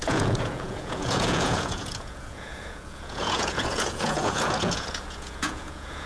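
Scrap metal and junk scraping and clattering as they are shoved out of a pickup truck bed, with several sharp knocks over a steady low hum.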